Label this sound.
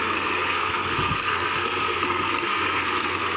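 truck engine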